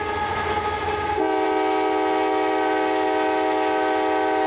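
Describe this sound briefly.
CSX GE AC4400CW diesel locomotive's multi-chime air horn, sounded in several long blasts with brief gaps between them, heard while pacing the moving train. Low rumble and rail noise fill the gaps.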